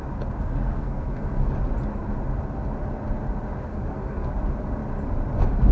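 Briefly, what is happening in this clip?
Car driving along a city street, heard from inside the cabin: a steady low rumble of engine and tyres on the road.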